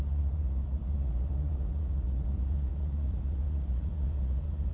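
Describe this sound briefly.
1948 Mercury's 239 cubic inch flathead V8 running steadily as the car cruises, a low, even rumble with road noise under it.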